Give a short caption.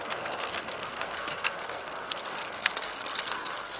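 O gauge model train running along garden track, its wheels rattling on the rails with many irregular clicks. It grows louder as it passes, fades away.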